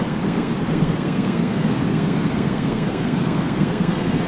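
Steady hiss of woodland background noise, with one faint click just after the start.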